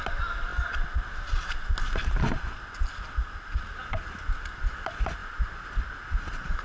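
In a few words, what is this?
footsteps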